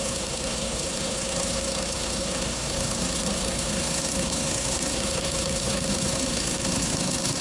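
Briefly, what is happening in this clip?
Portable bandsaw mill (Norwood LumberPro HD36 V2) running under load, its gas engine driving the band blade through a log.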